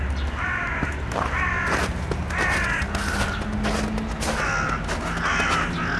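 Crows cawing: about eight harsh caws in a loose series, some close together. They are calling in alarm at a person on the ground, which the man takes as the crows barking at him and attacking.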